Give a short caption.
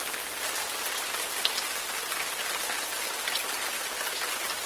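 Steady rain falling.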